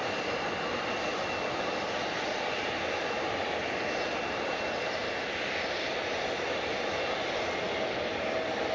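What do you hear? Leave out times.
Airliner engines running loud and steady.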